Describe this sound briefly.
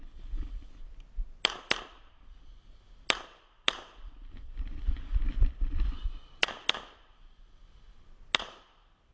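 A 9mm CZ SP-01 Tactical pistol firing, mostly in quick pairs, about twenty shots in all.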